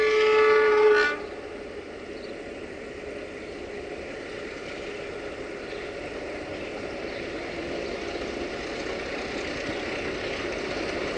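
060-DA (LDE2100) Sulzer diesel-electric locomotive hauling a freight train, giving one horn blast that stops about a second in. Then the locomotive and wagons run steadily toward the listener, growing gradually louder.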